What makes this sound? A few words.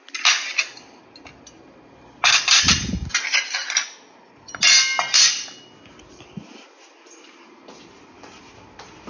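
dishes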